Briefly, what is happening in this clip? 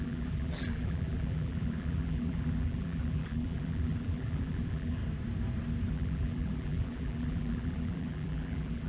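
Steady low rumble and hum of a Boeing 787-9's cabin, heard from a window seat while the airliner stands on the apron.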